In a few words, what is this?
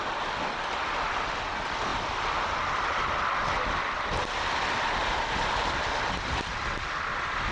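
wind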